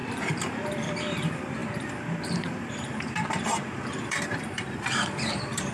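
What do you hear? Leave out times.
Metal spatula clinking and scraping against a metal pan of boiled bottle-gourd slices.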